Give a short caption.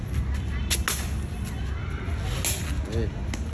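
Shuttlecock (Khmer sey) being kicked back and forth with the feet.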